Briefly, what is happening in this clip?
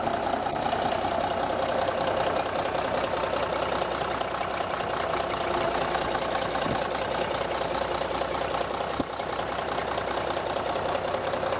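A few sharp clicks.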